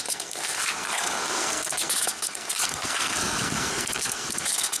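Roofing work on asphalt shingles: an irregular scatter of sharp clicks and knocks with crackly rustling, as shingles are handled and nailed down with a pneumatic coil roofing nailer.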